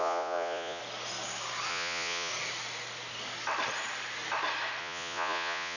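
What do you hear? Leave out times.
Electric 4WD RC buggies racing on an indoor dirt track, a high hissing whine from motors and tyres that swells and fades as they pass. A man's voice calls the race, indistinct, over it, with a steady low hum.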